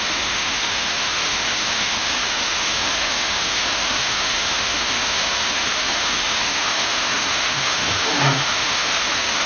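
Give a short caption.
Small waterfalls splashing down a rock wall, a steady rushing hiss of falling water.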